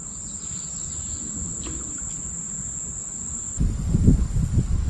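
Steady high-pitched drone of insects singing. About four seconds in, wind gusts start buffeting the microphone in low, uneven rumbles.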